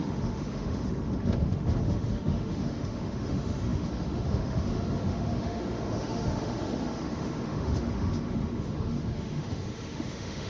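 Car engine and tyre noise heard from inside the cabin while driving slowly through town streets: a steady low rumble.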